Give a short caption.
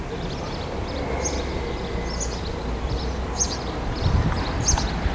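A light propeller plane drones overhead for a moment before an abrupt cut.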